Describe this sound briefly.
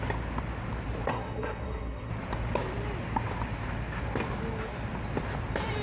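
Tennis balls struck by rackets in rallies on several clay courts.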